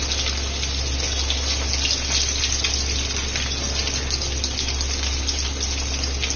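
Masala-coated fish frying in hot oil in a kadai: a steady sizzle with fine crackling, over a steady low hum.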